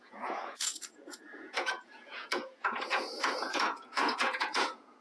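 Small steel hardware clinking and ticking by hand: washers and a nut knocking against a sway bar end-link bolt as it is fitted together. There is a string of irregular short clicks, busiest in the second half.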